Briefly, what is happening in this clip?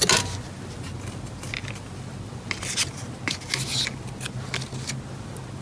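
Scissors cutting paper card.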